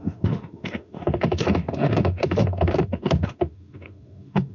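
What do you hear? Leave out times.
Plastic clicks, knocks and thunks from hands working the A/C blower motor in its plastic housing under the dashboard, coming in irregular clusters with short pauses between.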